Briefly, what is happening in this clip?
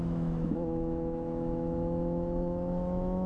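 Motorcycle with an aftermarket full-system exhaust running at highway speed.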